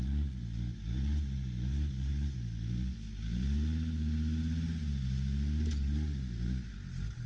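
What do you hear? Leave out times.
Off-road 4x4's engine revving up and down over and over.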